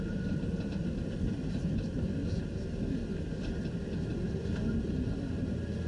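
Game-drive vehicle's engine running with a steady low rumble as it drives, with a faint steady high whine above it.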